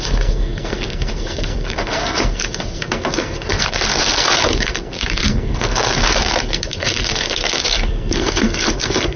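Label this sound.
card box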